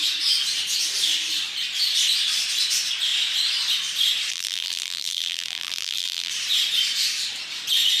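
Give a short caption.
A roomful of caged small birds, budgerigars among them, chirping and chattering all at once in a dense, unbroken chorus of high, short calls.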